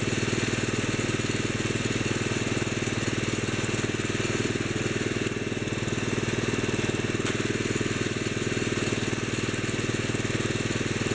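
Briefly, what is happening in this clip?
Eight-horsepower single-cylinder engine of a 1965 Wheel Horse 875 hydrostatic garden tractor running steadily.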